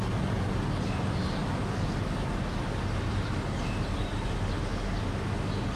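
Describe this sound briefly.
Steady low rumble of outdoor street and traffic ambience.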